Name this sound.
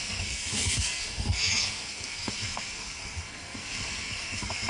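climbing gear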